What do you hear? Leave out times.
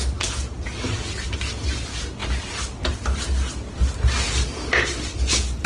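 Hands rubbing aftershave splash over a freshly shaved bald scalp.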